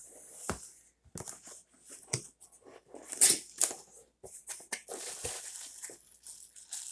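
Cardboard box being handled and turned over: irregular scraping and rustling of cardboard with sharp knocks, loudest about halfway through.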